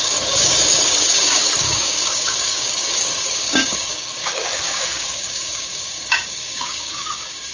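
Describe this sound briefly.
Water poured from a glass into hot oil and fried gram flour in an aluminium pressure cooker.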